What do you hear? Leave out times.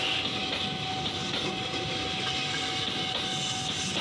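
Electric commuter train passing close by, its wheels rumbling and clattering over the rail joints.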